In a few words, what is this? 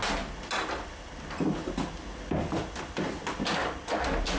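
knocks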